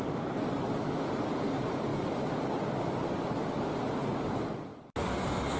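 Steady wash of surf and wind, fading out just before five seconds in; then, after a sudden cut, wind buffets the microphone with a low rumble.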